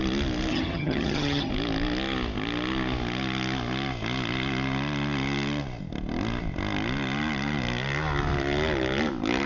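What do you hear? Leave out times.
Dirt bike engine revving hard on a steep hill climb, its pitch rising and falling again and again with the throttle.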